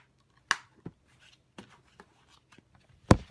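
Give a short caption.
Plastic Blu-ray case and paper insert being handled: scattered light clicks and rustles.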